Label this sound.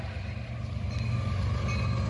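train horn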